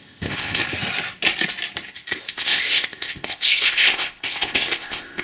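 A Panini sticker packet being torn open by hand and its wrapper crinkled, heard as a run of irregular rustling rips and crackles, loudest about halfway through.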